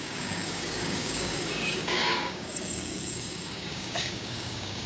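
Diesel engine of a loaded cargo truck rumbling as it drives close past, with a tractor pulling a loaded trailer following behind. The noise swells to its loudest a couple of seconds in as the truck goes by.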